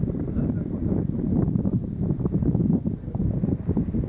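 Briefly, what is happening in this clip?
Wind buffeting the camera microphone.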